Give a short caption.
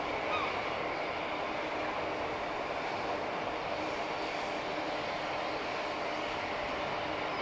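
Bagnall saddle tank steam locomotive drawing its train of coaches slowly along the track towards the listener, its sound growing steadily louder as it approaches.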